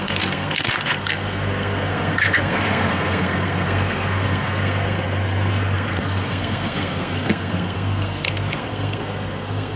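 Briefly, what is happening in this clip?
A steady low engine hum that runs unchanged throughout, with a few sharp clicks and knocks on top.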